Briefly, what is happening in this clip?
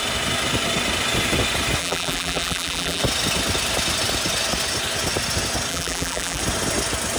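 Wood lathe spinning a maple bowl blank while a bowl gouge cuts into it: a steady rushing hiss of the cut over a fast, rough rattle.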